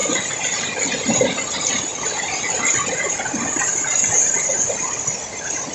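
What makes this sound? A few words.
waterfall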